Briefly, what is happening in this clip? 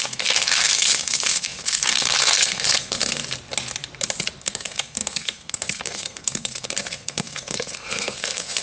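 Fingers crinkling and scratching the clear plastic wrapper of a bar of laundry soap close to the microphone.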